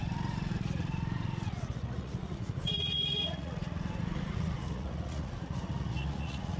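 A motor vehicle engine running close by, a steady low rumble, with a short horn honk about two and a half seconds in.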